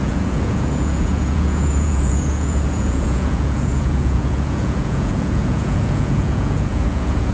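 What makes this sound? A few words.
vehicle engine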